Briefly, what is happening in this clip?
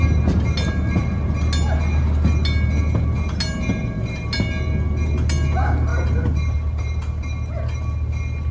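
A railroad crossing signal bell, on the wig wag signal, rings with evenly repeated strokes over the steady low rumble of a miniature passenger train running on its rails.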